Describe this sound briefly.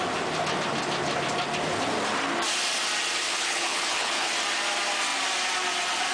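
Homemade circular sawmill running loud, its big circular blade spinning under power.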